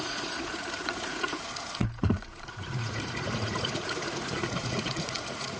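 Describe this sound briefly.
Underwater sound picked up through a camera housing.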